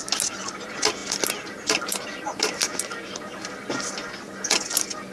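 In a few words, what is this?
hand tools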